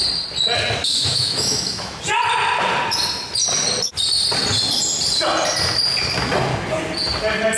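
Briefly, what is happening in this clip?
Basketball game on a hardwood gym floor: a ball bouncing on the boards as it is dribbled, sneakers squeaking in short high chirps, and players calling out, all echoing in a large gym.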